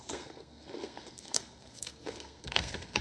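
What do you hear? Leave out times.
Lay's potato chips crunching as they are bitten and chewed.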